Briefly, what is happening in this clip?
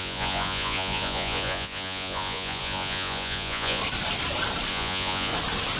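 Water trickling and splashing steadily down a small stacked-stone garden cascade.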